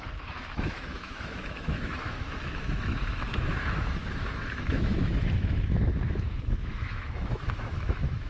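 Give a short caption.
Mountain bike rolling fast down a dirt singletrack: wind buffeting the microphone over a low tyre rumble, with frequent short knocks and rattles as the bike goes over bumps.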